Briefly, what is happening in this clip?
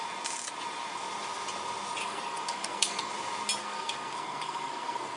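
Steel chain links clinking and rattling against a steel axe head clamped in a vise while the chain is fitted with pliers. Scattered clicks.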